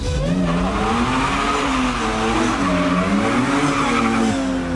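Car engine revving up and down several times while the tyres squeal: a burnout on the street.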